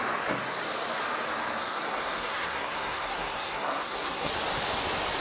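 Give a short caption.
Steam hissing steadily from a Peppercorn Pacific steam locomotive's open cylinder drain cocks as it starts away.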